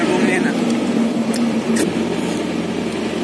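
Steady road, engine and wind noise of a moving pickup truck, heard from its open bed, with a low hum throughout and a brief click about two seconds in.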